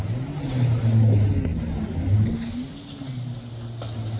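Motorboat engine running at speed through choppy water, its pitch dipping and rising repeatedly, then easing off and fading somewhat around three seconds in.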